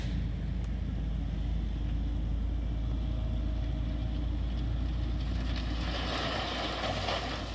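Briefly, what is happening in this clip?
Diesel engine of heavy road-construction machinery, a grader or vibratory roller, running steadily.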